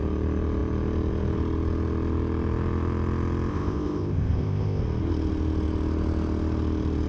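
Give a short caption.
Royal Enfield Continental GT 650's 648 cc parallel-twin engine running steadily while riding along, its note shifting slightly a few times.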